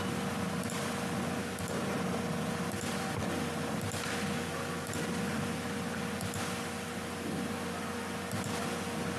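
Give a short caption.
Computer mouse clicking.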